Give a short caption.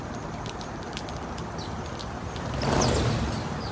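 House sparrows chirping now and then while pecking seed off concrete, with light ticking taps.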